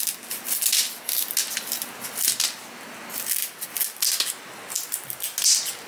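Kitchen scissors snipping through a rubber-banded bundle of fresh green flower stems: a series of crisp cuts that come in small clusters about once a second.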